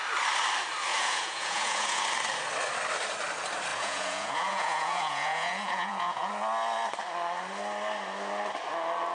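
Subaru Impreza WRC rally car's turbocharged flat-four engine at full throttle, driving past. A rushing noise comes first, then the engine note rises and drops as it changes gear.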